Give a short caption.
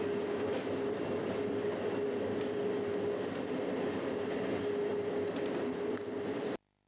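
Running noise inside a moving metro train car: a steady rumble of wheels on rails with a steady whine held on one pitch and a few faint clicks.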